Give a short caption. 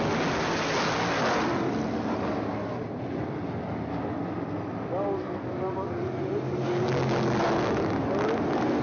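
Methanol-burning sprint car engines running hard on a dirt oval.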